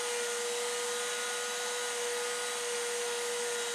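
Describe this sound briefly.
A rotary tool with a felt polishing wheel runs at high speed with a steady, high-pitched whine while buffing the edge of a Kydex holster.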